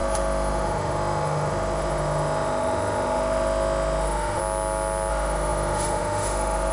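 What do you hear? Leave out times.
Steady electrical mains hum with many overtones on the audio line.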